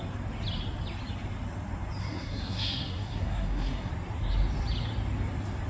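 Birds chirping in short, scattered calls, about eight over several seconds, over a faint low outdoor rumble.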